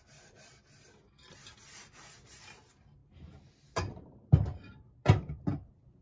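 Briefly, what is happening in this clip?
Dishes scrubbed by hand with a sponge at a stainless steel sink.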